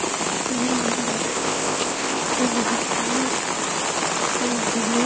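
Torrential monsoon rain pouring steadily onto a wet concrete rooftop and the surrounding trees, an even, unbroken hiss.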